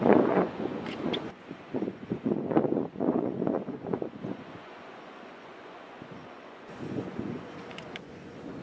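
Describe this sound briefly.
Wind blowing across the microphone outdoors: a steady rushing hiss with several louder, irregular gusts.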